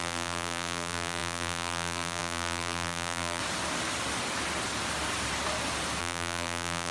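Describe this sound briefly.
Steady, even background hiss.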